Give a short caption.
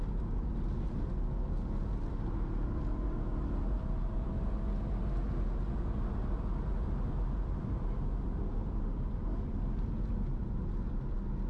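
BMW E92 M3 Competition's 4.0-litre V8 driven at speed, under a steady heavy rumble of road and wind noise, its engine note rising briefly a few times.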